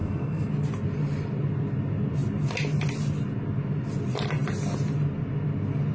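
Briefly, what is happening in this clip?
Hands laying a serrated table knife on a tabletop and handling a cardboard smart watch box: a handful of short scrapes and taps over a steady low hum.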